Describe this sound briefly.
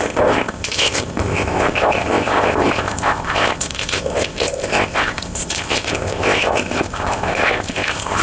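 Close-miked ASMR mouth sounds of a person eating spicy instant noodles.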